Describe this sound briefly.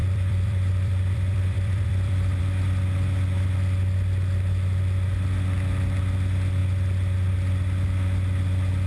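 Aero Adventure Aventura II light aircraft's engine running steadily at cruise, a constant low hum with a wash of airflow noise, unchanging throughout.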